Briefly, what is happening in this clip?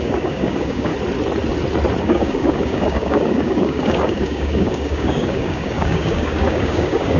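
A small fuel-injected scooter being ridden at a steady pace: its engine runs evenly under a constant rumble of tyre and road noise.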